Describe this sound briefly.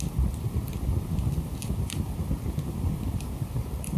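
Wood campfire burning.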